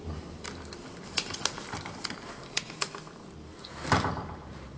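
Irregular sharp clicks and taps, then one short, louder, rougher noise a little past three and a half seconds in.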